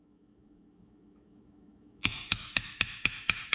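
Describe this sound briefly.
Hammer striking a steel punch to drive an inner bushing out of a throttle pedal bracket, each blow a sharp metallic knock with a short ring.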